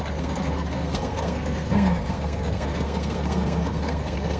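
Heavy rain pelting the roof and windows of a car, heard from inside the cabin as a steady, even hiss over a constant low hum.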